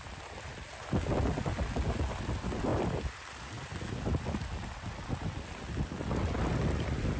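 Heavy rain falling, with a loud, uneven low rumble that grows from about half a second in.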